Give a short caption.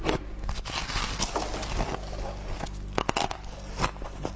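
Close-miked crunching and crackling of packed shaved ice, squeezed in gloved hands and bitten, with many sharp crackles throughout. A faint steady low hum runs underneath.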